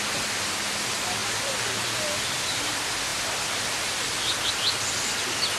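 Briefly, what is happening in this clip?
Steady hiss of rushing mountain water.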